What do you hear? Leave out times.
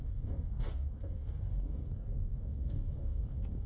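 In-cabin sound of a 2001 Citroën Berlingo's 1.9-litre four-cylinder diesel and tyres on an unpaved track: a steady low rumble with frequent small clicks and rattles.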